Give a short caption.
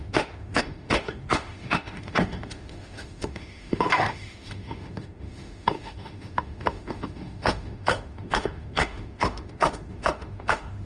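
Hand axe chopping into a wooden board braced on a stump chopping block.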